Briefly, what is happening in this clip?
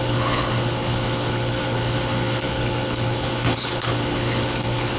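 Steady low electrical hum, with scattered faint clicks and ticks as a razor blade cuts an HDMI cable's outer jacket and the cable is worked by hand.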